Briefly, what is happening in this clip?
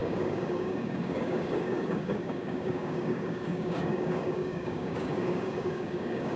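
Freight cars of a long mixed train rolling past at a decent speed: a steady, loud rumble and clatter of steel wheels on the rails, with a thin steady hum running beneath it.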